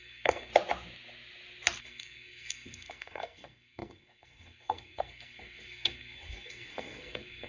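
Scattered light clicks and taps of a small screwdriver backing screws out of an electric kettle's plastic base, and of the base cover being handled and lifted off.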